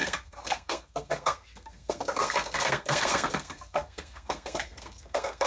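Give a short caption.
Plastic sport-stacking cups being stacked and unstacked at speed, a rapid run of sharp clacks and clatters of cups hitting each other and the table during a timed cycle race.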